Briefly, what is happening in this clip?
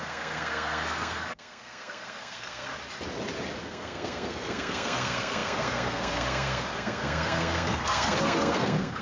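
Panel van engine running and driving off.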